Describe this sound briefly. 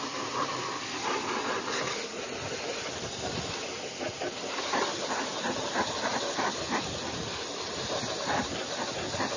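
Pressure washer spraying water onto the stripped metal floor pan and into the doors of a car interior, a steady hissing spray that varies a little as the wand moves. It is washing salt-water flood residue out of the car.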